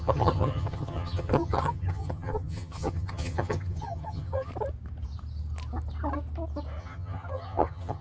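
A flock of chickens clucking in many short, scattered calls while they feed, with sharp clicks among the calls.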